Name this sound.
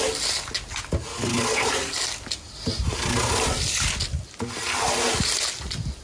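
carpet scraper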